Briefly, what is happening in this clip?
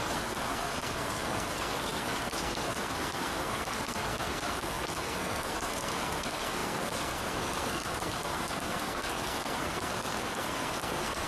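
Steady gentle rain falling: an even hiss with scattered close drops ticking now and then.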